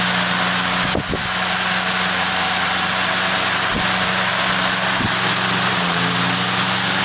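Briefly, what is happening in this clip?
1938 Emerson 73646 desk fan's electric motor humming as it spins up to speed.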